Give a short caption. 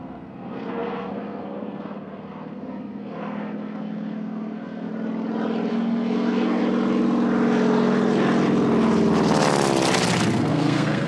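Propeller airplane engine droning steadily.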